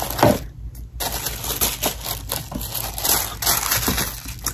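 Wrapping on a subscription box being unwrapped by hand: a single sharp snap about half a second in, then a run of paper crinkling and rustling.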